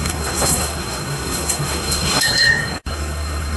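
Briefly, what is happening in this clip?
Metal belt buckle clicking and clinking as it is fastened.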